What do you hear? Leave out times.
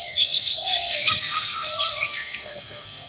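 Pond-side animal chorus.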